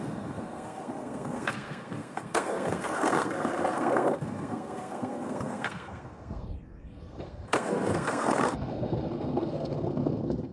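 Skateboard wheels rolling on pavement, with several sharp clacks of the board striking the ground; the loudest come about two seconds in and about seven seconds in.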